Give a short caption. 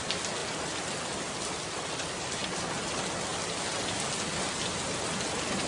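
Heavy rain falling steadily and splashing on the ground: an even hiss with scattered sharp drop ticks.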